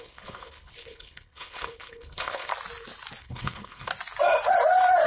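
A rooster crowing once, starting about four seconds in: one long call held level, then dropping in pitch at the end. Before and under it, soil and a seedling's small cup rustle in someone's hands.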